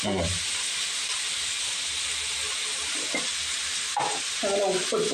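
Sliced onions, green chillies and curry leaves sizzling steadily in hot coconut oil in a metal kadai, stirred with a wooden spatula.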